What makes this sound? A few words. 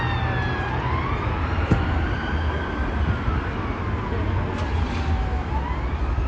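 siren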